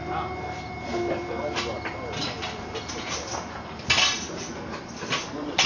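Metal clanks and clinks of a loaded barbell and its plates being handled, with two sharper strikes, one about four seconds in and one near the end, over faint voices in the room.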